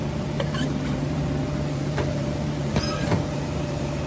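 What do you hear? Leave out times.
Cookware embossing machine running, its knurled rollers pressing a honeycomb pattern into a metal pot body.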